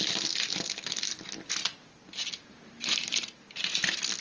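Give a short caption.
Aluminium-foil baking cups crinkling and crackling as they are handled and opened out by hand, in repeated bouts with short pauses.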